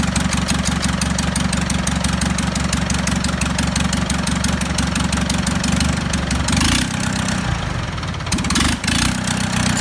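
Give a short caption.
Yanmar diesel tractor engine running steadily on its newly fitted injector, with a crisp even firing beat.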